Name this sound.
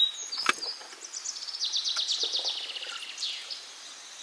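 bird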